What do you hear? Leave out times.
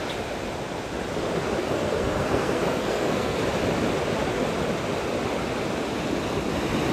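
Sea waves breaking and washing over shore rocks, a steady surf that swells and eases as the waves come in.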